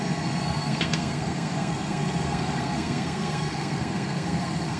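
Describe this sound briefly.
Steady low rumble of a stovetop cooking session as tofu puffs and sea cucumber simmer in oil in a stainless-steel wok.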